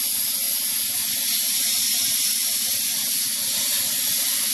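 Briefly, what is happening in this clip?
Sandblasting cabinet's blast gun spraying abrasive onto a small metal part.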